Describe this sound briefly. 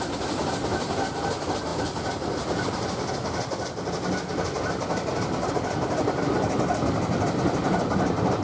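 SR 'West Country'-class 4-6-2 No. 34007 Wadebridge passing under steam with a train of coaches.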